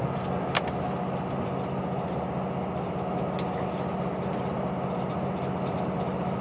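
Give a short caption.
KiHa 183 series diesel railcar running under power, heard from inside the carriage.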